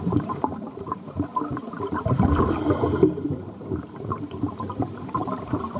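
Scuba regulator exhaust bubbles gurgling and rumbling, heard underwater, with a louder stretch about two and a half seconds in.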